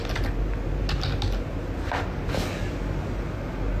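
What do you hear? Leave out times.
Typing on a keyboard.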